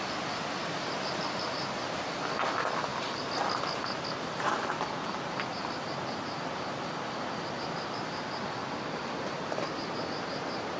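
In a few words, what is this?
insect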